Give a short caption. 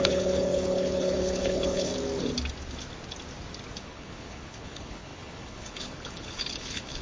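Outdoor shower running: water spraying and splashing, with a steady hum of several tones in the water supply and scattered sharp ticks of drops.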